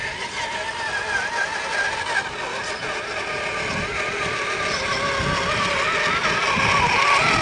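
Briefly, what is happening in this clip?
Tamiya CC01 radio-controlled crawler's electric motor and gearbox whining, the pitch rising and falling with the throttle, over the crunch of its tyres on gravel.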